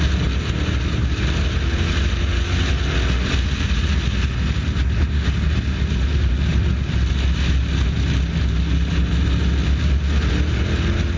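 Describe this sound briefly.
Race truck engine running hard while lapping a short oval, heard from onboard.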